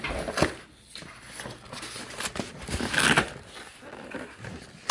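Cardboard toy packaging being handled and torn open: irregular rustling, scraping and crinkling, with a sharp knock about half a second in and a louder stretch of ripping around three seconds in.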